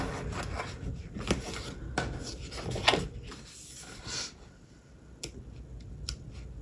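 Paper pages of a sticker book being flipped and handled: a run of soft rustles and crisp page turns for about five seconds, then only a few faint ticks.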